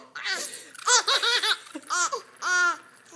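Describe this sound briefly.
Young baby laughing in a long run of high-pitched bursts, with short pauses between them.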